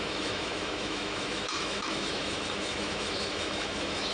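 Hands pressing a floured ball of pizza dough on a wooden board: a sharp knock about one and a half seconds in and a lighter one just after, over a steady background hum.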